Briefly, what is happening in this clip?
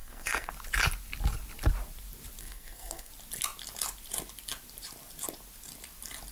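A dog eating sweet potato, black beans and shredded cheese off a tabletop, close-miked: irregular wet chewing, mouth smacks and licking, heard as scattered sharp clicks with a few louder bursts of bites.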